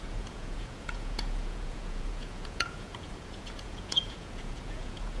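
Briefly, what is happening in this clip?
Pickleballs being hit and bouncing on the hard courts: about a dozen sharp, hollow pocks at irregular intervals.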